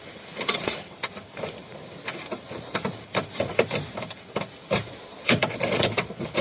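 Irregular clicks and light rattles of a hand at the ignition, with keys jangling on the key ring; the loudest knock comes near the end. The engine is not running.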